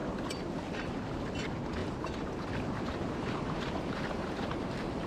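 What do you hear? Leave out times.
Ocean surf washing in close at the waterline, a steady rushing wash with many small crackles, with wind buffeting the microphone.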